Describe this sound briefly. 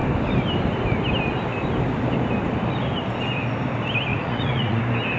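Outdoor natural ambience.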